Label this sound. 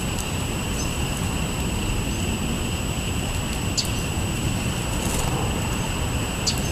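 songbird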